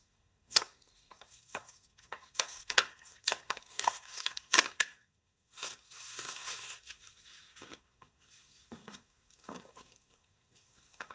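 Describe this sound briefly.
Plastic packaging of an oil seal kit being torn open and handled: irregular crinkling, crackling and clicks.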